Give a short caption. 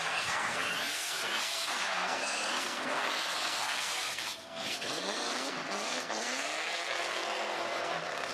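Drift cars sliding around the track, engines revving up and down hard over a constant tyre squeal.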